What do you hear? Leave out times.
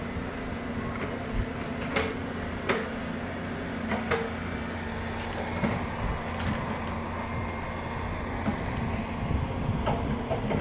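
Excavator diesel engine running, with intermittent knocks and clanks.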